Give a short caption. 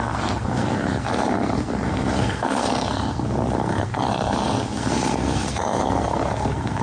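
Kitten purring steadily while having its head stroked.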